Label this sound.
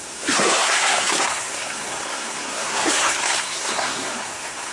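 rushing noise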